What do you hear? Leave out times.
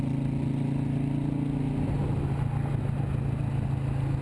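Yamaha V-Star 650 Custom's V-twin engine running steadily at highway cruising speed, its pitch shifting slightly a few times with small throttle changes.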